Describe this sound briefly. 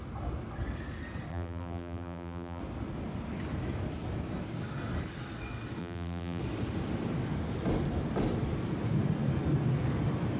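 Nose Electric Railway 1700 series electric train running past along the platform. The wheels rumble on the rails, growing louder.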